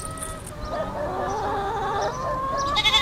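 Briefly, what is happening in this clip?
Chickens clucking, with a rooster crowing, faint.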